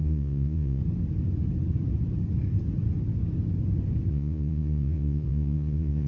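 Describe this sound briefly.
Steady low rumble of in-flight cabin noise aboard a Boeing 777-200ER climbing after takeoff: its Rolls-Royce Trent engines and the airflow over the fuselage, heard through the cabin wall.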